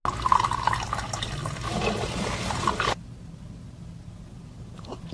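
Liquid pouring for about three seconds, then a quieter stretch with a couple of faint sips of a hot drink from a mug.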